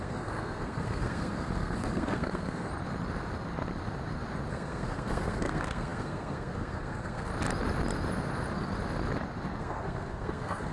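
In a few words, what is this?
RC plane motor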